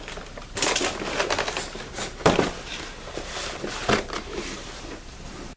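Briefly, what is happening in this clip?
A large cardboard toy box being handled and turned around: scattered rustling, taps and clicks against the cardboard and plastic.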